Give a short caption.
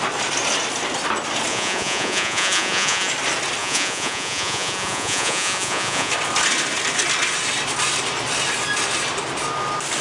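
Liebherr R944C crawler excavator demolishing a concrete building: concrete and masonry crunching, breaking and falling as rubble, over the steady run of the excavator's diesel engine.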